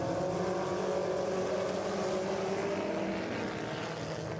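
A pack of Chevette dirt-track race cars' four-cylinder engines running hard together, several engine notes overlapping in a steady drone that eases slightly near the end.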